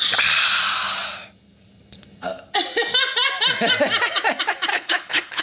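A low thump and a brief rushing swish, then after a short pause laughter in quick, even pulses from about two and a half seconds in.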